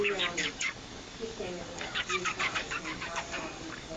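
A person making quick runs of short, high clicking sounds with the mouth to call a cat: a brief run at the start and a longer run of about nine clicks around the middle.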